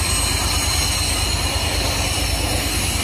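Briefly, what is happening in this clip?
US Gypsum narrow-gauge train passing.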